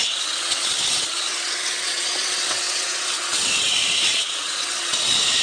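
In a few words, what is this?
power tool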